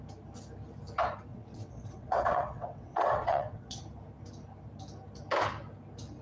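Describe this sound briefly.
Metal kitchen tongs clacking and scraping against a roasting tray and salad bowl as roast vegetables are picked up and placed. About nine short, sharp clacks at irregular intervals, with small ticks between them.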